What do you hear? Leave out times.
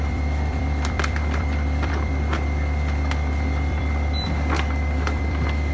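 Steady low machine hum with a faint high whine, and light clicks and taps scattered through it, about half a dozen in all.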